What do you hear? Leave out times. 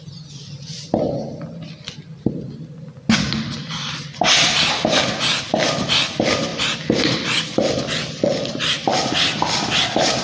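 Plastic hand pump inflating a long latex modelling balloon: a few light clicks as the balloon is fitted on the nozzle.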